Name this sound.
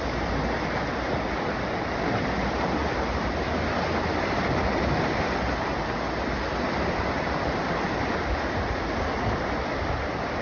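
sea waves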